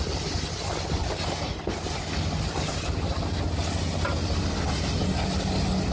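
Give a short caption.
Pressure washer running with a steady hum while its water jet hisses against a truck's body and wheels.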